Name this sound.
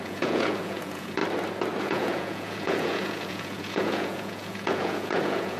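fireworks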